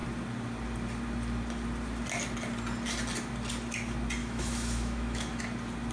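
Small cardboard box being worked open by hand, its seal peeled and flaps pulled, giving a run of light scratchy clicks and rustles that starts about two seconds in, over a steady low hum.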